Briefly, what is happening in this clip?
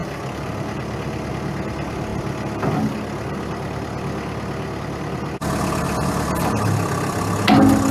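Kubota M59 backhoe loader's diesel engine running steadily while the backhoe is worked.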